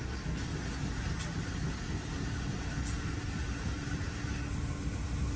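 Steady low rumble of a moving vehicle, with a faint steady hum joining in a little over two seconds in.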